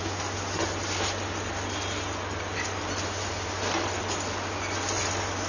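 Oil sizzling on a paratha on a hot tawa as it is spread over the bread with a steel ladle, with a few soft scrapes and crackles from the ladle now and then.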